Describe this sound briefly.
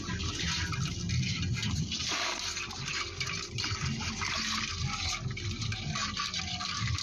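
Water sloshing and splashing steadily as someone wades through shallow pond water.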